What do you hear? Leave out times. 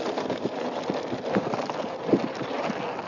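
Mountain bike (a Norco Truax hardtail) descending a rough gravel and dirt trail: a steady rush of tyres over loose stone with frequent sharp knocks and rattles from the bike over bumps.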